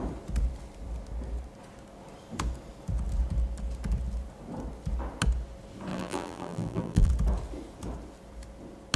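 Laptop keyboard typing: irregular keystrokes with a few sharper clicks, over some low thuds.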